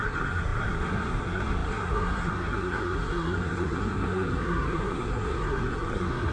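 Yamaha R15's 155 cc single-cylinder engine held at high revs under full throttle in fifth gear, a steady high drone that rises slightly in pitch as the bike gains speed. Heavy wind rumble on the microphone from the high road speed.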